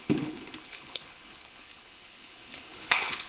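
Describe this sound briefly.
Handling noises.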